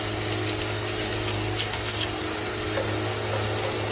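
Onion, garlic, ginger and spices frying gently in a stainless steel pot, a faint steady sizzle over a constant low hum, with a few light ticks.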